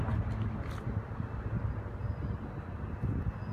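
Low, uneven outdoor rumble, mostly deep bass, with no clear single event.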